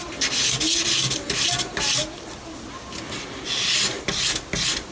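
Carving-knife blade being sharpened on wet sandpaper: a run of short scraping strokes as the blade is rubbed back and forth on the abrasive. The strokes pause for about a second and a half midway, then resume.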